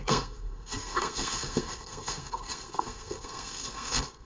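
Two sharp knocks, then about three seconds of paper rustling and crinkling as hands dig through the packing paper inside a cardboard box.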